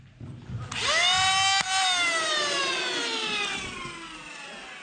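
Motors of a flywheel foam-dart blaster spinning up to a high whine about a second in, with one sharp click. The whine then winds down in a long, slowly falling pitch as the flywheels coast.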